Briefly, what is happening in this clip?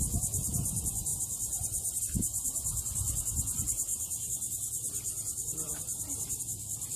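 Steady, high-pitched insect chorus with a fast, even pulse, of the cricket kind.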